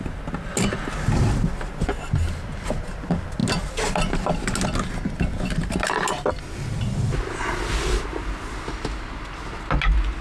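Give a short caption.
Scattered clinks, knocks and rustles of handling: a ceramic bowl lifted and set down on a wooden table, and a compact gas camping stove and its fuel canister taken from a wooden shelf and set down, metal clicking against metal and wood.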